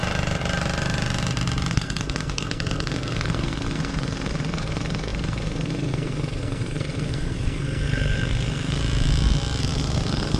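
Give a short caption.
Pickup truck engine running on the move.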